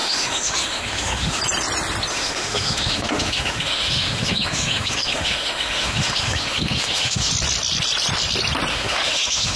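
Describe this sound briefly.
A flock of European goldfinches chirping and twittering as they are let out of their crates.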